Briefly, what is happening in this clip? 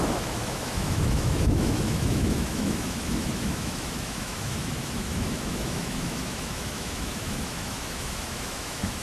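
Heavy rain pouring steadily through a thunderstorm, with several claps of thunder.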